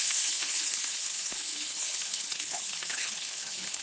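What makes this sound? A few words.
frying food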